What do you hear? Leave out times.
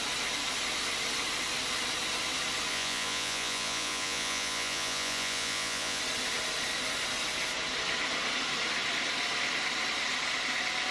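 Sawmill band saw running steadily as its blade rips lengthwise through a large timber beam: a continuous mechanical hum and hiss.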